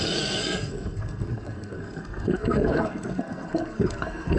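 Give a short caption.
A scuba diver breathing through a regulator underwater.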